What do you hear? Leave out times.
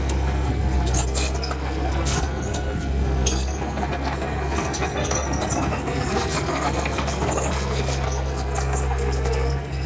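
Komatsu D31P crawler bulldozer's diesel engine running steadily under load, with clanking and metallic squeals from its steel tracks.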